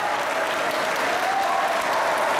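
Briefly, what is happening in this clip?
Crowd of spectators applauding steadily, continuous clapping without a break.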